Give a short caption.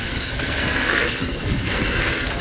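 Wind buffeting the camera microphone as a mountain bike rolls fast down a dirt trail, over the rumble of the tyres on the dirt, with a few brief rattles from bumps.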